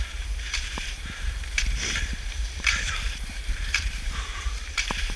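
Cross-country skis scraping and gliding over groomed snow, with sharp pole plants and stride strokes about once a second. A steady low rumble of wind buffets the microphone throughout.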